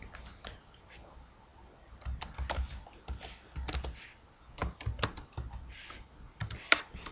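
Computer keyboard being typed on: scattered keystroke clicks in short, irregular clusters.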